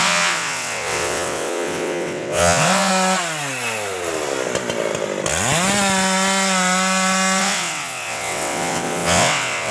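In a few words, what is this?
chainsaw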